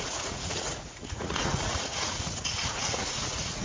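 Skis sliding and scraping over snow on a downhill run, with wind rushing over the microphone. The noise is steady and eases briefly about a second in.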